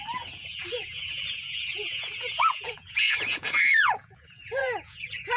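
A large flock of young chicks peeping in a steady dense chorus. About halfway through the chorus drops away and a toddler gives a few short, loud, high vocal calls.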